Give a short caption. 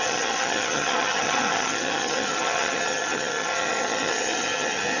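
Electric hair clippers buzzing steadily as they shave the hair at the nape of the neck.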